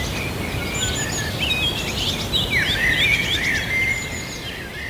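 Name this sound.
birds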